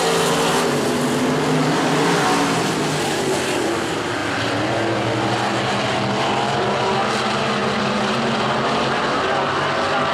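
A pack of IMCA stock cars racing, their V8 engines running together in a steady, loud din of overlapping, wavering engine notes.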